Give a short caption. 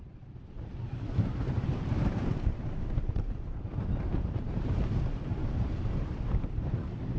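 Intamin wooden roller coaster train running over its wooden track: a continuous rumble and clatter with strong wind buffeting the on-board microphone.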